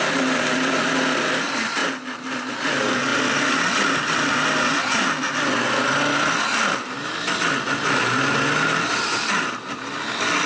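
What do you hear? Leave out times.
Ninja Chef high-speed blender running its ice-cream program, blending ice, vanilla creamer and milk.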